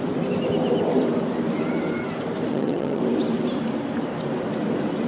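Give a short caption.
Small birds chirping.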